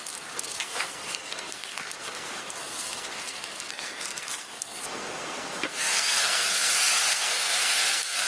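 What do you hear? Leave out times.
Food sizzling in a frying pan on a small wood-burning camp stove, stirred with a wooden spoon.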